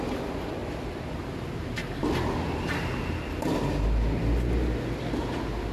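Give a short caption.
Sharp knocks of a tennis ball being hit during play.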